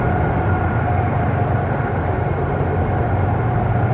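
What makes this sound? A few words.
train horn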